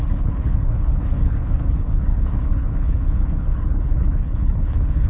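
An engine running steadily with a low, even rumble, starting abruptly as the recording cuts in.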